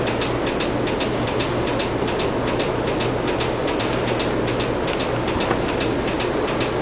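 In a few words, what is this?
ticking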